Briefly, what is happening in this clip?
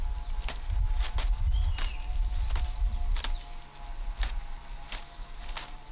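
Insects droning in a steady, high-pitched chorus.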